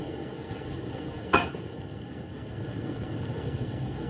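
Pan of capcay vegetables simmering in broth with a steady low bubbling, while the vegetables are stirred with a spatula. One sharp clack against the pan about one and a half seconds in.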